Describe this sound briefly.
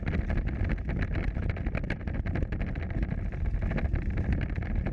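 Power Wheels ride-on toy driving over cracked pavement: a steady whine from its drive over a loud rumble and rattle from its wheels on the rough surface.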